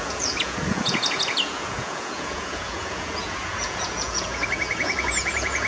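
Small birds chirping, with scattered short calls early on and a fast trill of about a dozen notes lasting roughly a second and a half, starting a little past the middle. A brief low thump about a second in is the loudest moment. A faint, steady low background hum runs underneath.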